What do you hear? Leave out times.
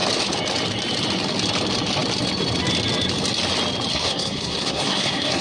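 Heavy rain drumming on the roof and windshield of a moving car, heard from inside the cabin as a dense, rapid patter over the steady hum of the car.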